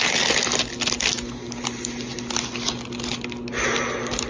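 Paqui One Chip Challenge foil pouch being torn open by hand: a loud rip at the start, then crackling and crinkling of the foil wrapper, with another burst of crinkling near the end.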